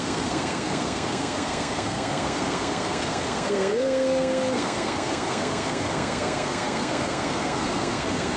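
Steady rush of a shallow rocky stream running over small rapids and around boulders. About three and a half seconds in, a person's voice gives one short sound that rises and then holds for about a second.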